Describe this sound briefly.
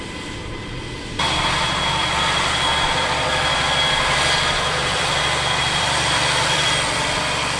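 Heavy self-propelled harvest machinery running in a chicory field: the engines of a root tipper and a harvester, with no voices.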